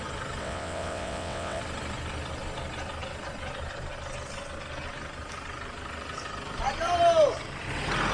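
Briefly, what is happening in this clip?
Engine of a Toyota Hilux 4x4 pickup running at low speed as it crawls over a log bridge.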